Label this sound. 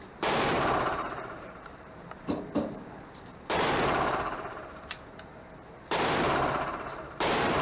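pistol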